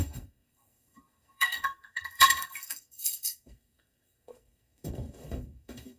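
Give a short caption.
Metal measuring cup and spoons handled and clinking against dishes.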